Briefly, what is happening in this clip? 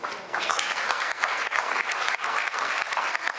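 Audience applauding.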